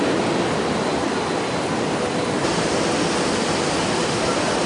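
Steady rushing noise of a factory production hall, with no distinct machine rhythm or tone; it turns slightly brighter and hissier about two and a half seconds in.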